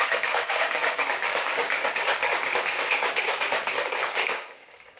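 A plastic shaker cup of G Fuel drink mix being shaken hard: a fast, even rattle and slosh of many strokes a second that stops about four and a half seconds in.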